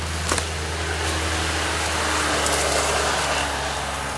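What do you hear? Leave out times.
Motor vehicle noise: a steady low engine hum.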